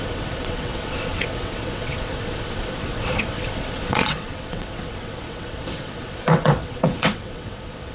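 Hand-tool handling: faint ticks of a utility knife trimming rubber screen-door gasket in a slotted wooden block, a sharp click about halfway, then a quick run of four sharp taps as the knife is laid down on the MDF board, all over a low steady hiss.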